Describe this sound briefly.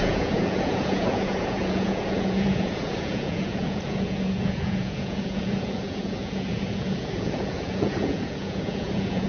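Wind and rough sea rushing past a large container ship under way, over a steady low hum from the ship. The noise rises and falls in gusts.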